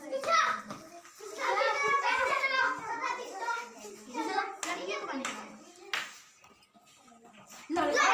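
Several children talking and calling out over one another in a hard-walled corridor, with a few sharp claps or slaps about five to six seconds in; the voices die down near the end.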